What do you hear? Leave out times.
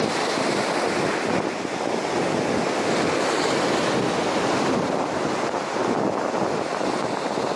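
Ocean surf breaking and washing up a sandy beach in a steady, slowly swelling rush, with wind buffeting the microphone.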